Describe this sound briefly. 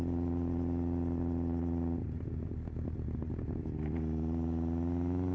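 2001 Yamaha FZS1000 Fazer's inline-four engine running in traffic.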